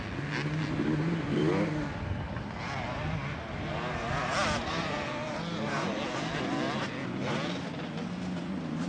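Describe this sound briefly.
Motocross motorcycle engine revving hard as the bike is ridden over the dirt track, its pitch rising and falling again and again through throttle and gear changes.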